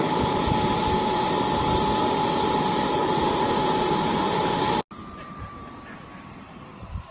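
A radio-controlled Honda Jet model's jet engines running close by with a loud, steady high whine. After a sudden cut about four and a half seconds in, the whine is heard far off and much quieter, slowly dropping in pitch.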